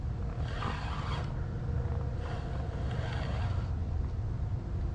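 Wind buffeting the microphone as a steady low rumble, with two short hissing bursts, the first about half a second in and the second around the middle.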